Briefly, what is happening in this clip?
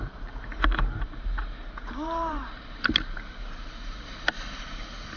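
Sea water lapping and sloshing against a waterproof GoPro housing held at the surface, with a low rumble and many small splashes and clicks as ripples strike the housing.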